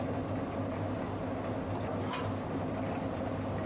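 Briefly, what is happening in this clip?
Steady low hum of the room.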